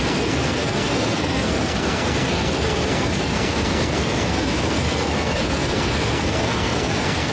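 Small waterfall cascading over boulders into a stream pool: a steady, even rush of falling water.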